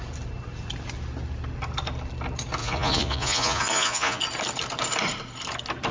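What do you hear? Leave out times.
Keys jangling and a door lock being worked.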